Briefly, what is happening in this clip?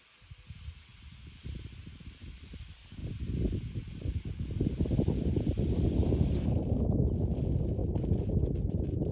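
Irrigation sprinklers spraying water with a steady hiss.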